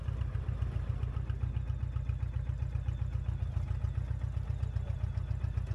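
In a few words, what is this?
motorcycle engine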